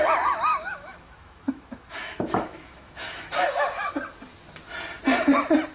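A man laughing in several short bursts, with a few light clicks and a knock between them.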